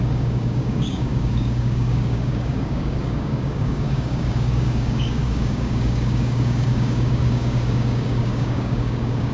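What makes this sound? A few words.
refrigerator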